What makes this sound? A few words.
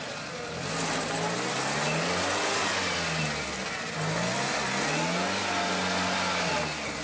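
SUV engine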